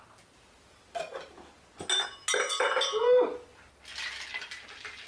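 Clinks and scrapes of a stainless steel cocktail shaker being handled and its metal cap fitted on, in a cluster of sharp strikes with a brief ring, about one to three and a half seconds in. A soft rushing noise follows near the end.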